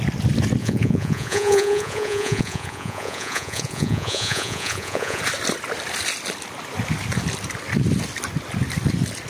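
Wind buffeting the microphone in gusts, with footsteps splashing and sloshing through shallow water on a flooded rice-field path. A short two-part hum sounds about one and a half seconds in.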